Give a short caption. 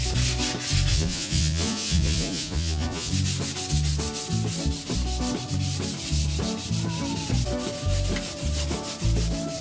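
Sandpaper rubbed by hand over the wooden side of a computer cabinet in fast back-and-forth strokes.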